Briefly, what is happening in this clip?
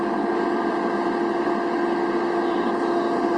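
A small engine running steadily at constant speed, loud and close, with a constant hum over a dense mechanical noise.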